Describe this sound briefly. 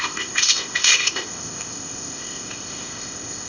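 Hand-tool work on a motorcycle's exhaust silencer fittings: sharp metal clinks.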